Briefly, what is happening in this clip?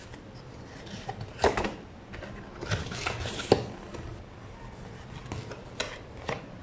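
A folded paper instruction leaflet being unfolded by hand: soft paper rustles and crisp crackles, coming in a scattered series of short sounds.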